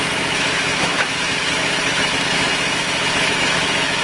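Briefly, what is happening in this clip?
The 22-horsepower V-twin engine of a homemade bandsaw sawmill runs steadily, with no change in speed, while it drives the band blade through a hemlock log.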